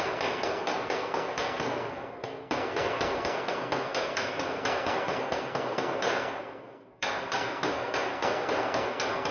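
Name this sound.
panel slapper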